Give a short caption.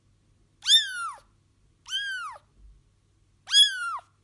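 Kittens crying for their mother.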